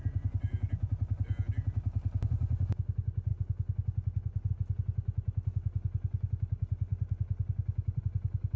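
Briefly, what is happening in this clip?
Vehicle engine idling with a rapid, even chug.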